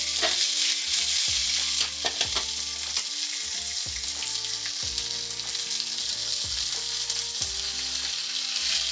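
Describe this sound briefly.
Chicken thighs frying skin side down in a pan, sizzling steadily as the skin crisps.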